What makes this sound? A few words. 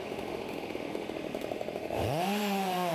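chainsaw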